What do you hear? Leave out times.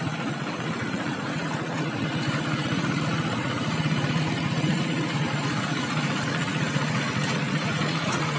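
Steady engine noise and road noise from the filming vehicle driving close behind a two-wheel hand tractor pulling a wooden trailer.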